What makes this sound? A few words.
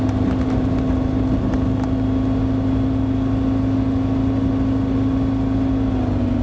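aircraft engine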